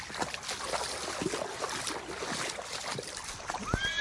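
Water splashing and trickling over flooded ground, with many small drips and spatters. Just before the end a horse whinnies, starting with a rising cry.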